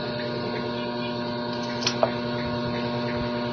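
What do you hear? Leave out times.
Steady electrical hum made of several steady tones.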